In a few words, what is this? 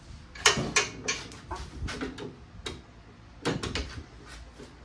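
metal pan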